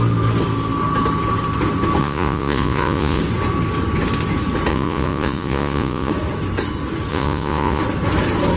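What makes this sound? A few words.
freight train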